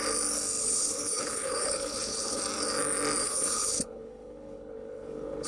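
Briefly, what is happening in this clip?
Bench grinder running with a steel file pressed against the spinning wheel: a steady motor hum under a loud, high-pitched grinding hiss.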